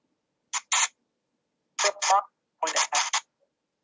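Short, choppy bursts of thin, voice-like sound from a ghost box (spirit box) sweeping through radio stations, heard over a Skype call. The bursts come in three brief clusters with dead silence between them.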